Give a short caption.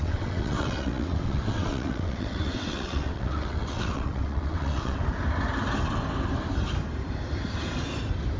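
Double-stack container well cars of a BNSF intermodal freight train passing at speed: a loud, steady rumble of steel wheels on rail with repeated clickety-clack over the rail joints.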